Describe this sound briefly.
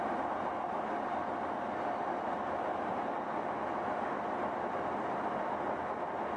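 Sotetsu 11000 series electric train running at steady speed, heard from inside motor car MoHa 11801: even rolling noise with a steady whine.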